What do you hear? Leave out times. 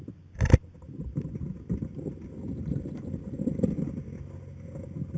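Muffled rubbing and irregular knocking as the camera is moved about against rock inside a crevice.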